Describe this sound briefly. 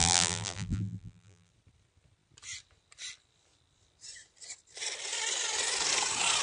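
Homemade RC car's electric motor and open gear drive whining in repeated throttle bursts of varying length, starting and cutting off again and again as the car crawls over loose dirt and stones.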